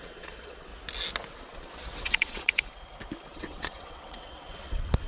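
Insects calling with a high, pulsing buzz that keeps stopping and starting. A few clicks and a low knock come from a fishing rod being handled and set in its holder.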